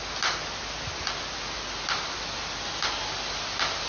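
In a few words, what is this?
ticking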